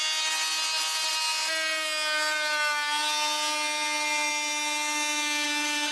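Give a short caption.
Oscillating multi-tool cutting through plasterboard, a steady high buzz.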